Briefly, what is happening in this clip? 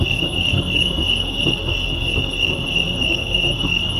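Crickets chirping in a steady, unbroken high trill with a fast pulse, over a faint low rumble.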